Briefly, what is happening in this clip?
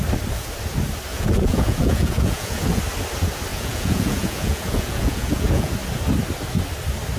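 Hurricane Ian's wind gusting through the trees over a steady hiss, with low rumbling surges where gusts hit the microphone.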